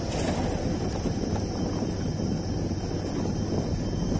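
Motorcycle riding over a rough, stony dirt road: the engine runs steadily and the tyres rumble over loose gravel. A steady high buzz of insects carries over it.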